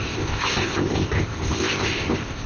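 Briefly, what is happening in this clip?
Irregular light clicks and scuffs of puppies moving about and playing, over a steady low hum.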